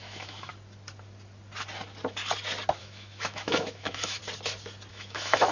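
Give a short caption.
Sheets of scrapbook paper rustling and sliding against each other as a paper pad is leafed through and sheets are moved aside, in repeated short bursts. A steady low hum runs underneath.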